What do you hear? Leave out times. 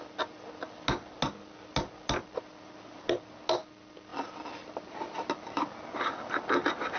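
Hammer striking a drift set against the inner spacer tube inside a 1988 Honda CBR1000F rear wheel hub, to drive out the old wheel bearing.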